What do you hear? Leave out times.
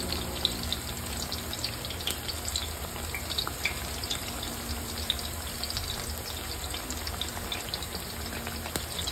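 Thin eggplant slices frying in hot canola oil.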